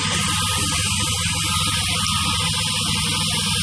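Steady electrical hum with a hiss over it, with no distinct sound events.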